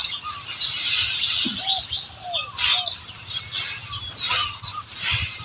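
Straw rustling in several short swishes as it is forked from a heap, with small birds chirping now and then; all of it faint.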